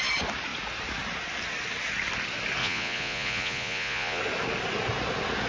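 Small stream running, a steady even rush of water, with a couple of faint clicks.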